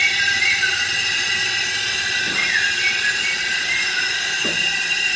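Vehicle lift lowering a pickup truck: a steady hiss, with short high squeaks now and then and two light knocks.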